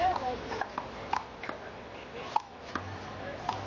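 A small blue rubber handball being struck by hand and rebounding off the concrete wall and court in a one-wall handball rally: about six sharp smacks, irregularly spaced, under background voices.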